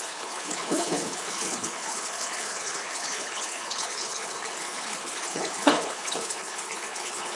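Cold tap water pouring steadily into a saucepan of water holding a boiled egg, splashing as it cools the egg. The splashing swells briefly about a second in and again about six seconds in.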